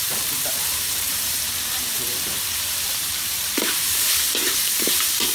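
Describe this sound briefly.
Small crabs stir-frying in a large steel wok, sizzling steadily.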